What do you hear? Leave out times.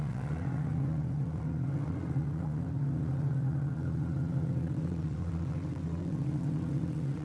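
An engine running steadily.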